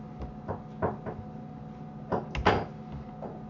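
Computer keyboard and mouse clicking: about eight scattered short taps, the loudest a close pair about two and a half seconds in, over a faint steady hum.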